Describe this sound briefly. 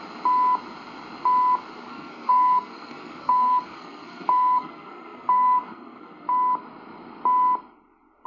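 Shortwave time signal from CHU Canada through the CCRadio SW's speaker.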